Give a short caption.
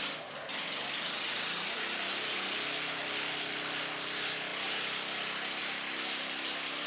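Garden tractor engines running hard under load as two tractors chained together pull against each other.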